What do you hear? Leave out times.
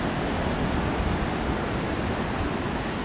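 Steady wash of sea surf breaking on the beach, with wind buffeting the microphone in a low, uneven rumble.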